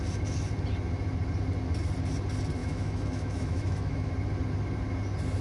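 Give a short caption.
Light metallic clicks and clinks of pliers on a car battery's lead terminal post, over a steady low rumble.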